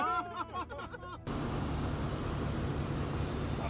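Steady road and engine noise inside a van's cabin at highway speed, a low hum under an even tyre-and-wind hiss, starting abruptly about one and a half seconds in after a man's voice.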